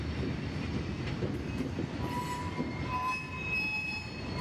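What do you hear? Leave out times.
A Norfolk Southern work train of camp cars and maintenance-of-way equipment rolling slowly past, with a steady rumble of railcars. Its steel wheels squeal on the rails in several high tones that come and go.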